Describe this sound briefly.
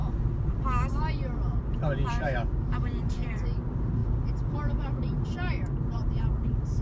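Steady low rumble of a car's engine and tyres heard from inside the cabin while driving, with talking over it.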